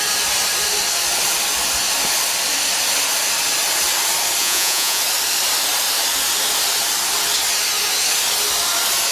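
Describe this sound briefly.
Hand-held paint spray gun hissing steadily as it sprays paint onto an aircraft fuselage.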